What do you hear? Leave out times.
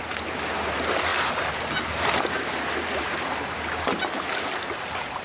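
Boat engine running with a steady low hum under the wash of water against the hull, with a few brief sharp clicks or splashes scattered through.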